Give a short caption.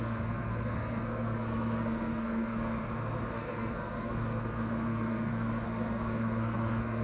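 Steady hum and rushing noise of a subway train standing at the platform, its air-conditioning and auxiliary equipment running, with a low two-note drone that drops out and comes back several times.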